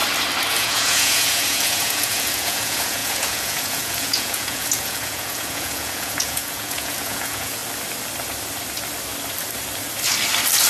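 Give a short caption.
Batter-coated raw banana slices (valakkai bajji) deep-frying in hot oil: a steady sizzle and crackling bubble of the oil around the batter.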